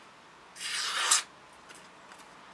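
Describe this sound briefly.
A handmade hunting knife slicing through sheets of paper, cut after cut, testing the sharpness of its edge. About two dozen separate cuts.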